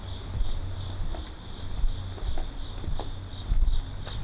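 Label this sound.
insects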